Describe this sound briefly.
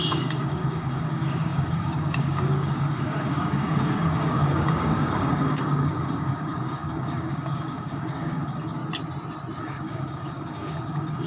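Steady low engine hum of running vehicles. Occasional sharp metallic clicks come from a screwdriver working the cover bolts of a CNG kit pressure regulator.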